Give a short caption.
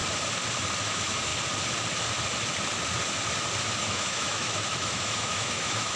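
Small waterfall and swollen stream rushing steadily: an even, unbroken wash of water noise.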